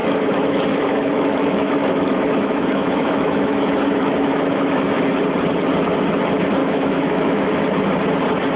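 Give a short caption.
Heavy farm haulage vehicle's engine running steadily, a loud continuous drone whose pitch wavers only slightly.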